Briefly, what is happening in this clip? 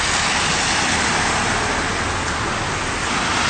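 A car drives past on a wet road.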